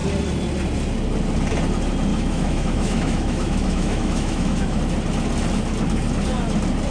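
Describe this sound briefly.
Cabin noise of a MAN NL202 city bus on the move: the steady low drone of its diesel engine and drivetrain with road noise.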